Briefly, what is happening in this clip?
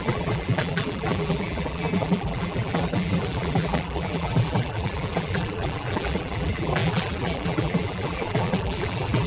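A train running on rails: a steady rumble with repeated clicks of the wheels over the rail joints.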